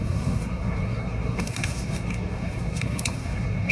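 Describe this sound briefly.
Sharp clicks and snaps, about nine scattered irregularly, from a farrier's hoof-trimming tool cutting away diseased hoof wall, over a steady low hum.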